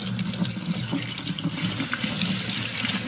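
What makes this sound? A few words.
water tap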